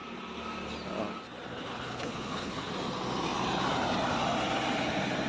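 A vehicle passing on the road: a steady rushing noise that grows louder to a peak about three and a half seconds in, then begins to fade.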